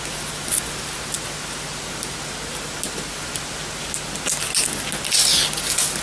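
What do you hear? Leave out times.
Ceramic craft knife cutting through Frisket low-tack plastic masking film on a pastel mat.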